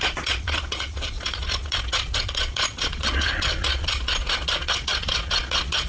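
Rough threads of a cheap valve spring compressor clicking and grating as its threaded shaft is wound in by hand: a fast, even run of faint ticks, about seven a second. The roughness is a sign of poorly cut threads.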